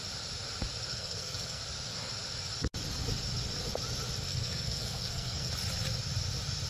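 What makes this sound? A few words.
rooster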